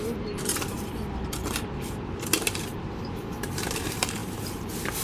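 Scattered light clicks and small taps at irregular intervals over a steady background hum.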